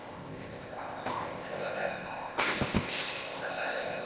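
Badminton rackets striking a shuttlecock during a doubles rally. There are three sharp hits, echoing in the hall: one about a second in, then two close together in the second half, over the murmur of voices.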